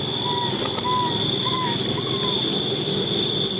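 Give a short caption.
Steady, high-pitched insect chorus with a fine rapid pulse.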